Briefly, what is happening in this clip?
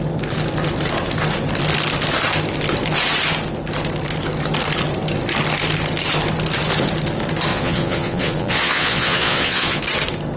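Wax paper crinkling and rustling in the hands in irregular bursts as a sponge cake sheet is rolled up inside it and the paper is wrapped around the roll.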